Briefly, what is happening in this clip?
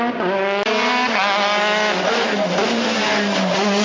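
Rally car engine pulling hard through a stage, revving loudly and continuously.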